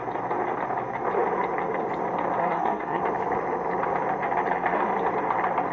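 Steady mechanical clattering and rumbling noise, machine-like, with a fine rapid ticking through it, as in an experimental sound-collage soundtrack.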